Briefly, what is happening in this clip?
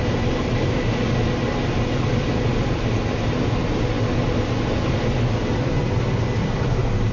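Combine harvester picking corn, heard from inside its cab: the engine, separator and corn head running under load make a steady drone with a thin high whine.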